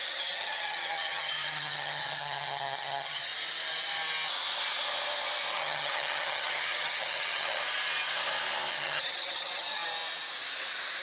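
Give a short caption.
Angle grinder with a cutting wheel cutting back the plastic ribs of a riser around a drilled hole: a loud, steady grinding run.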